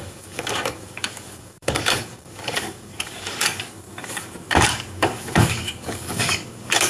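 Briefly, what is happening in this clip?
Plastic clicks, knocks and scraping from parts being handled inside an open Samsung colour laser printer, with a cloth rubbing over its inner panel.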